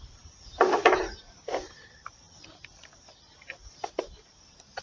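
Small cardboard box being slit open with a folding knife and handled: a couple of short scraping rustles about a second in, then scattered light clicks and taps as the knife is put down on the wooden table and the box is worked open.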